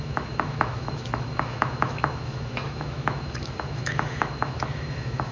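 A black crayon drawing quick short dashes on paper makes faint, regular scratchy taps, about four or five strokes a second, over a low room hum.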